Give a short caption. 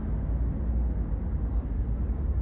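Wind buffeting the microphone: a steady, uneven low rumble over open-air harbourside ambience.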